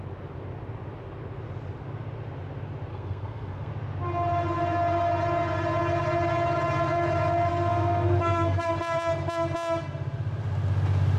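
Approaching diesel passenger locomotive sounding its horn in one long chord-like blast of about six seconds, starting about three and a half seconds in and breaking into a few short stutters before it stops. A steady low rumble from the oncoming train runs underneath and swells near the end as the train nears.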